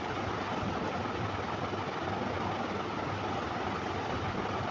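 Steady sizzling of chicken and potato pieces frying down in spice paste in a non-stick wok.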